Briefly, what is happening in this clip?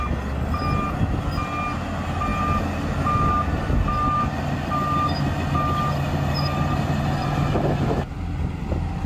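Shantui crawler bulldozer's diesel engine running steadily under load as it pushes earth.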